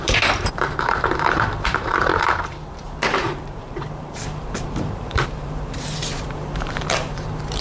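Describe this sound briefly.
Electric drill boring a hole in a plastic bucket.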